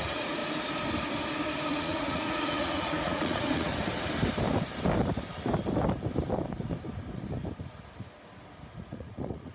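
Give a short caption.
DB Cargo Class 66 diesel locomotive, a two-stroke V12, passing through at speed with a long train of ballast hopper wagons. The engine and wheels run loud and steady, with the wheels squealing on the curve and clattering over the rail joints.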